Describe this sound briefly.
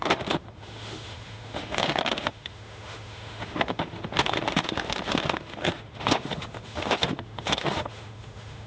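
Bursts of crinkling, crackly rustle from a plastic bag of granular fertilizer being handled.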